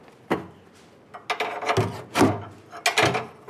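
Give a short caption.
Metal clanks, knocks and scraping as parts under a truck bed are worked loose by hand.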